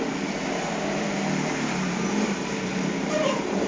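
Steady whir of an electric ceiling fan running, heard as an even background noise.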